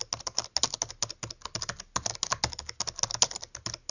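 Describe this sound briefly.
Fast typing on a laptop keyboard.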